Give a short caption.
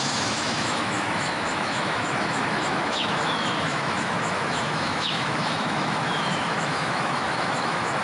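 Summer woodland ambience: insects buzzing steadily.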